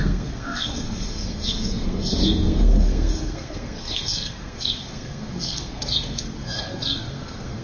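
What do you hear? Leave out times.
Sparrows chirping faintly: short, high chirps repeated in quick runs all the way through.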